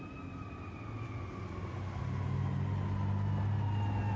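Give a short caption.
Fire engine's siren in a slow wail.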